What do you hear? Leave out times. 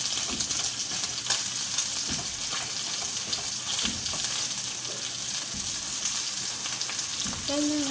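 Pieces of meat sizzling as they brown in hot oil in a frying pan, a steady high hiss. A metal fork turning the pieces clicks against the pan now and then.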